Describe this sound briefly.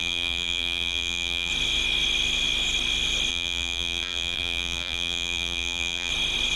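Night insect chorus: a steady high trilling in two pitches, with a faster, pulsing trill above it.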